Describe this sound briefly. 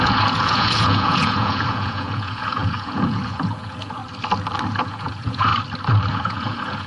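Choppy sea water splashing and slapping against a kayak's hull while it is paddled, with wind buffeting the microphone.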